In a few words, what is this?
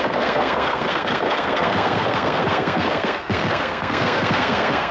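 gunfire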